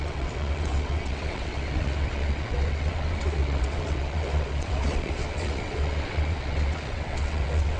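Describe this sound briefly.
Freight train rolling past, a loud, steady rumble of wheels on rails.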